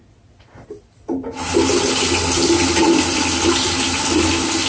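Water tap turned on about a second in and running steadily into a sink.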